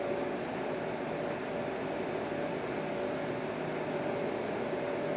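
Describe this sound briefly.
Dash 8-300's Pratt & Whitney PW123 turboprop engines and propellers running at low taxi power, heard inside the cabin: a steady drone with several held tones.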